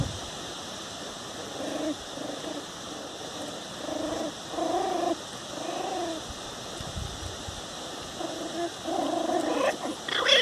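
Four-week-old puppies whining and grunting in short notes that rise and fall in pitch, repeated several times, with higher-pitched squeals near the end.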